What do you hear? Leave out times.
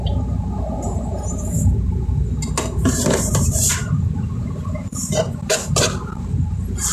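A gearbox drain bolt being worked loose by hand with light metallic clicks and a few knocks, as gear oil starts running out of the drain hole into a catch pan. A steady low hum runs underneath.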